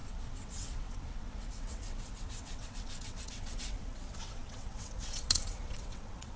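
Kitchen knife cutting and scraping at a plucked chicken's tail to cut out the oil (preen) gland: a quick run of short scratchy strokes, with sharper scrapes about five seconds in and near the end as the carcass is handled on the plastic board.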